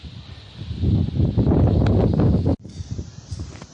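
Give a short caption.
Strong gusty wind rumbling on the microphone and rustling through a tree's leaves.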